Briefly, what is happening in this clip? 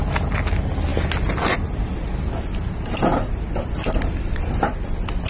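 Metal tongs clicking against a grill grate while roasted chestnuts are picked off the charcoal and dropped into a paper cone, with paper crinkling. Scattered short clicks and rustles.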